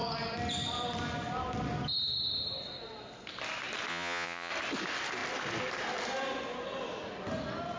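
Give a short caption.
A basketball bouncing on a gym's hardwood floor during play, with short knocks throughout, mixed with voices echoing in the large gym.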